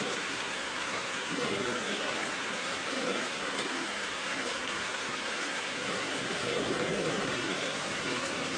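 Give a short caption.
Heavy rain falling steadily, hissing on grass, pavement and a car roof.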